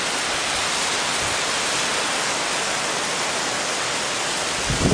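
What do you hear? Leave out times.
Steady rushing of a small mountain waterfall.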